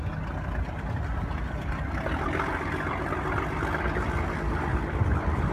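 Small motor cruiser's engine running as the boat pulls away from a pontoon, under a low, uneven rumble of wind on the microphone; the sound grows fuller about two seconds in.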